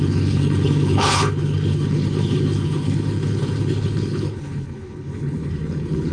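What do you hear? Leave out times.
Cab-interior sound of an International ProStar dump truck's ISX Cummins 525 hp engine pulling steadily under a full load of gravel.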